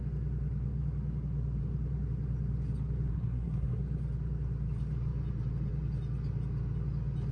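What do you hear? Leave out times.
Cummins ISX diesel engine of an International ProStar truck running steadily.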